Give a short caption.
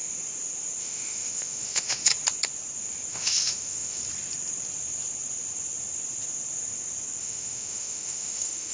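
Steady high-pitched insect buzz, an unbroken drone.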